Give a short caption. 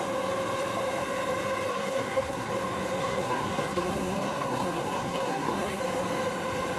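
Electric commuter train pulling into a station and slowing to a stop.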